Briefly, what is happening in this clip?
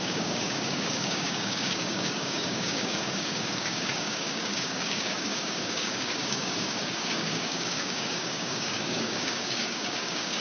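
Heavy rain pouring down in a steady, even hiss, the downpour of a desert flash flood.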